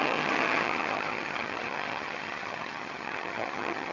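A group of wild boars splashing through shallow river water along the bank: a steady rushing splash that slowly fades.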